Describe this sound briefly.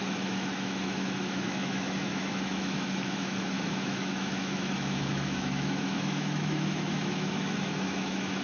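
Cabin sound of a 2006 MCI D4500CL coach: its diesel engine running under a steady hum.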